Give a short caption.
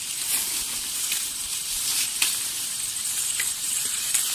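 Dry rice plants rustling and crackling in irregular crisp ticks as upland rice is harvested by hand, over a thin, high, steady tone.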